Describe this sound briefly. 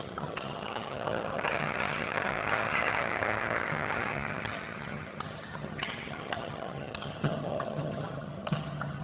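Table tennis rally: the plastic ball ticking sharply off the rackets and the table in quick, uneven succession.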